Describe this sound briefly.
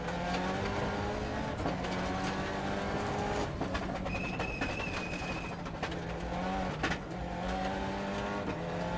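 Mitsubishi Lancer Evolution IX rally car's turbocharged four-cylinder engine heard from inside the cabin at stage pace, its revs climbing and falling again and again through the gear changes. Occasional sharp knocks and a few short high beeps sound over it.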